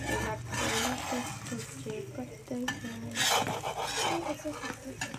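Metal spatula scraping against a flat griddle (tawa) around the edge of a frying egg omelette, in two spells about a second in and at about three and a half seconds, over a light sizzle of the egg.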